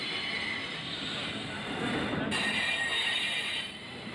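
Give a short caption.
Passenger coaches of an arriving express train rolling past at slowing speed, wheels rumbling on the rails.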